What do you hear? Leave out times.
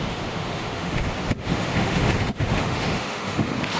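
Storm waves surging and breaking against a concrete seawall in gale-force wind.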